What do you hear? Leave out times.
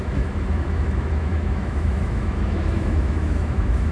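Steady low rumble of road and engine noise heard inside the cabin of a driving Infiniti Q50 Red Sport 400.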